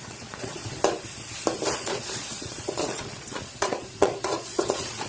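Ground coconut-chilli masala sizzling in oil in a wide kadai while a slotted spatula stirs and scrapes it, with a steady hiss and repeated scraping strokes against the pan.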